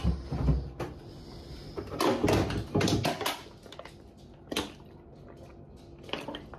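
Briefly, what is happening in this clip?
A plastic water bottle crackling as it is handled and drunk from.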